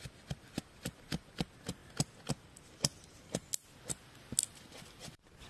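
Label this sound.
machete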